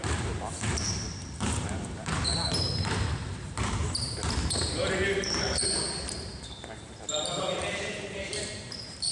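A basketball game on a hardwood gym floor: the ball bouncing in repeated thuds and sneakers squeaking in short high chirps, with players' voices, all echoing in a large hall.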